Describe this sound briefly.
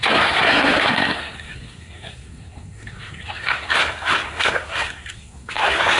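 Shallow water splashing and sloshing in irregular short bursts as hands and a woven bamboo basket trap are worked through it.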